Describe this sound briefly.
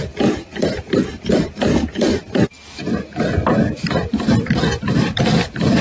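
Toothed cutter wheel of a hand-cranked slot-cutting machine rasping into wood, a few scattered clicks as it starts.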